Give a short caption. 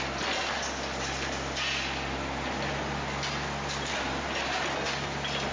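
Excavator engine and hydraulics running steadily under load while an MTB MTCR 04 hydraulic demolition shear crushes a reinforced-concrete slab. Crackling and crunching of concrete breaking away runs over the low, steady machine hum.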